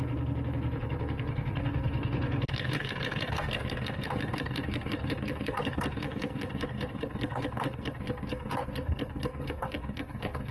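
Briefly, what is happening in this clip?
Wilesco D16 model steam engine running down: a fast, even mechanical rattle turns into rapid irregular clicking that thins out, fades and stops.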